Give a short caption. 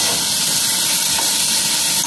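Chicken thighs and smoked sausage sizzling in a frying pan on a camp stove.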